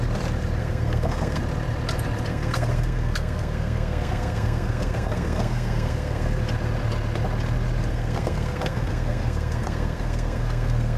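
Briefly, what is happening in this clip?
Land Rover Defender 90's 300Tdi four-cylinder turbodiesel engine running steadily at low speed, heard from inside the cab, with scattered clicks and knocks from the vehicle jolting over a rough track.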